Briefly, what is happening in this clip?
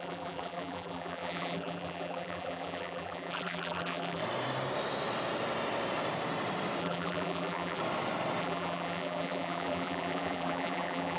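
Diesel engine of a 2003 Mack CH612 day cab tractor running as the truck drives and manoeuvres. Late on comes a short sharp hiss of air from the air brakes.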